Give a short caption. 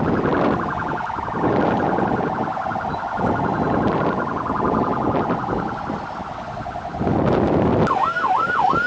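Motorcade escort sirens sounding as the convoy drives past, over the noise of passing vehicles.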